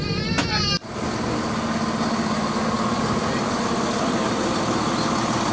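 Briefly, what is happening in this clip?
A diesel passenger train idling at the platform: a steady low engine hum that runs on evenly.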